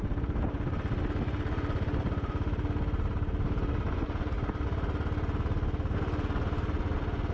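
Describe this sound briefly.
Royal Enfield Bullet 500 EFI's single-cylinder four-stroke engine running steadily while the motorcycle is ridden along.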